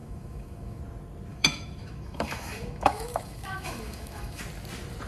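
A metal spoon clinks sharply against the plate of an electric mini cupcake maker as batter is spooned in. About three seconds in, the cupcake maker's plastic lid is shut with a couple of clacks.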